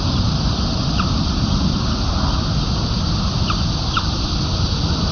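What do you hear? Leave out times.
Outdoor ambience: a steady low rumble and hiss, with scattered faint, very short chirps or ticks through it.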